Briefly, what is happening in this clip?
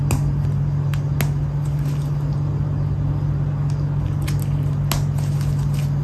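LEGO plastic bricks clicking as they are pressed together and handled by nitrile-gloved hands: irregular sharp clicks.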